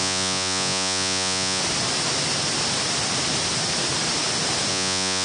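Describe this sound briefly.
General Electric J79 axial-flow turbojet running steadily on a test stand: a loud, even rush of jet noise with a strong high hiss, holding steady with no change in power. The enclosed test cell surrounds the sound.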